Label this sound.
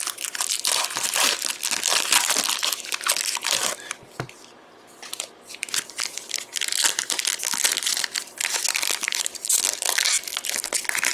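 card pack wrapper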